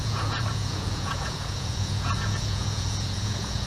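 Steady high-pitched insect chorus, like summer crickets, over a low steady hum, with a few faint short chirps or clicks.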